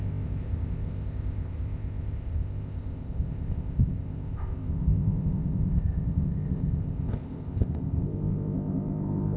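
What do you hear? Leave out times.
Low, steady rumble of a car's engine and road noise heard from inside the cabin while driving slowly in city traffic, with a few brief knocks.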